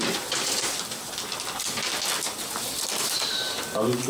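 Paper rustling and crinkling in short, scattered crackles as a ballot envelope is handled and a paper is drawn out of it, with a brief murmur of a voice at the very start.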